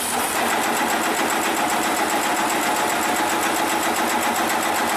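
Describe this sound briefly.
Hightex 733PLC CNC pattern sewing machine stitching thick lifting-sling webbing. A few quieter clicks and knocks come first.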